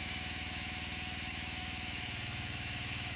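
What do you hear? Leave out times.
A Kubota single-cylinder diesel engine runs an Iwata air compressor.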